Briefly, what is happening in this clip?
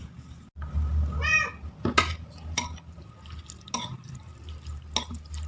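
Metal spoon and fork clinking and tapping against a ceramic bowl while tossing instant noodles in their sauce.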